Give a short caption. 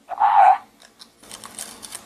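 Budgerigar chattering with its head inside a dried gourd: a short high chirp.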